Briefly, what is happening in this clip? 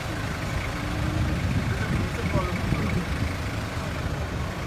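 A loud siren warbling very rapidly.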